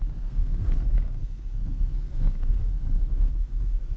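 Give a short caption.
Inside a Tesla's cabin while driving through a heavy rainstorm: a deep, steady rumble of wet-road tyre noise and rain on the car's body and glass. There is no engine note, as the car is electric.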